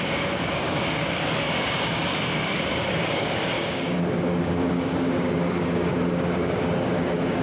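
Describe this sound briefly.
Airbus A400M's four TP400-D6 turboprop engines running as the aircraft taxis, a steady propeller drone with several held tones.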